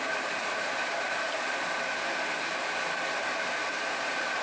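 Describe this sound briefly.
Steady rushing noise of a lit gas stove burner under a steel wok.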